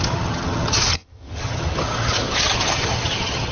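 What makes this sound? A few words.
rustling leaves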